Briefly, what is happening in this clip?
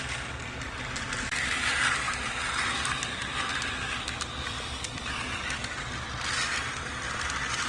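Model tram running along the diorama's track: a small electric motor and wheels on the rails making a light, steady clicking rattle that swells and fades several times as the tram comes past.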